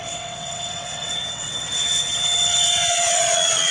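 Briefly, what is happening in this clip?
Electric radio-control model airplanes whining overhead, the pitch stepping up and down with throttle changes.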